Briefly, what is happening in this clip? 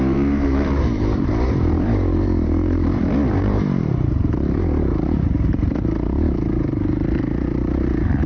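Dirt bike engine heard from on board the bike, running hard with its pitch rising and falling as the throttle is opened and closed.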